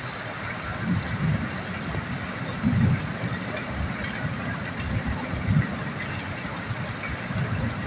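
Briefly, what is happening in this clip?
Steady rain falling, an even hiss of water.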